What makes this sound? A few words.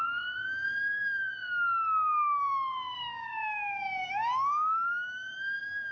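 siren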